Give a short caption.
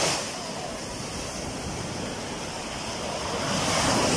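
Small sea waves breaking and washing up in the shallows.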